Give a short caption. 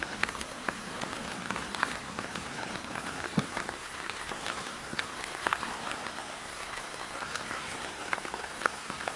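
Steady rain falling on the water.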